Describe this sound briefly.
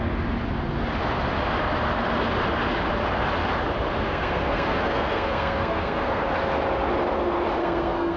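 Air Canada Boeing 787-9 Dreamliner's jet engines, growing louder and brighter as the aircraft comes closer, with a few steady tones shifting in pitch.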